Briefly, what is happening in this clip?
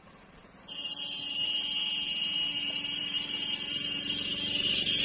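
Several handheld sparklers fizzing and crackling with a steady hiss.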